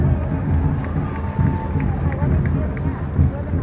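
Stadium ambience: a public-address announcer's voice, faint under a steady low rumble of crowd noise.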